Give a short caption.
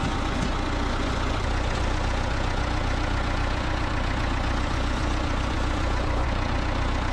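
Ford 5600 tractor's three-cylinder diesel engine running at idle shortly after starting.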